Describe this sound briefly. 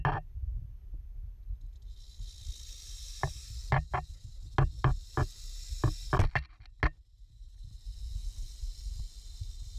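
Uracoan rattlesnake (Crotalus durissus vegrandis) rattling its tail in a steady high buzz.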